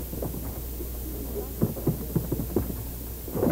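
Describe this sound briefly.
A hospital supply cart being wheeled in and its metal bowl and supplies being handled: a series of light knocks and clinks.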